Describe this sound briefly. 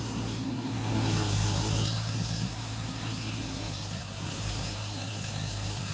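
Eicher 557 tractor's diesel engine running steadily under load while it drags a rotavator through deep flooded mud, over a haze of churning mud and water.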